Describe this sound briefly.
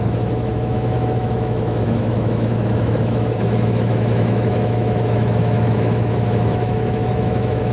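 Fishing boat's engine running steadily under way, a low hum with a steady whine above it, over the rush of water along the hull.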